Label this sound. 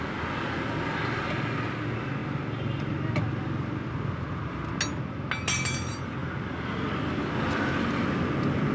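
traffic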